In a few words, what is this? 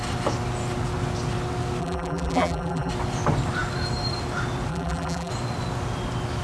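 wooden board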